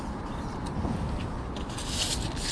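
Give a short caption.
Carbon fishing pole being shipped out over the water.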